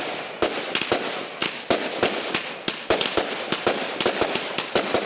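Fireworks firing shot after shot in quick succession, about three bangs a second, each shot rising on a sparkling tail and bursting into stars.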